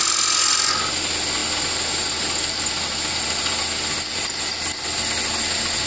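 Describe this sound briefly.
Small metal lathe running with a steady hum while a turning tool cuts an orange G-10 fibreglass ferrule on a billiard cue shaft: five short cutting passes.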